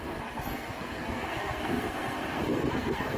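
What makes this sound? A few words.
diesel train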